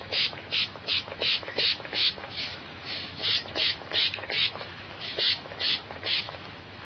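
Perfume-style spray bottle filled with water, pumped over and over onto hair to dampen it: a fast, even run of short, faint hisses, about three a second, with a short pause near the end.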